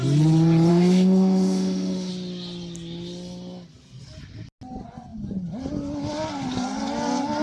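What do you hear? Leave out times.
Several 1600-class four-wheel-drive autocross prototype buggies racing on a dirt track, their engines revving up and down as they slide through the bend.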